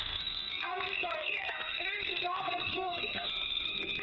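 A voice amplified through a loudspeaker, harsh and distorted, going on without pause, with a rough noisy burst in the first second.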